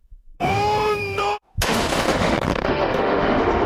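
A voice shouts for about a second, then a large explosion goes off with a sudden loud blast, and its rumbling noise runs on for nearly three seconds before fading.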